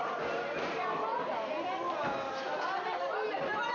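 Several people talking and calling out at once, overlapping voices in a sports hall.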